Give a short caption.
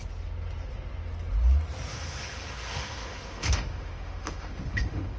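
Wooden sliding bathroom door in a truck camper being pushed open along its track.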